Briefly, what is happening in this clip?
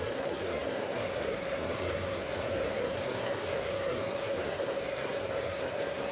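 Steady rain falling on corrugated metal roofing and a wet tiled yard, an even, unbroken hiss with no single drops standing out.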